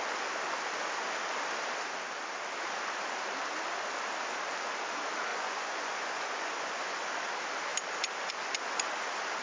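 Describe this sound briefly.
Steady rush of flowing stream water.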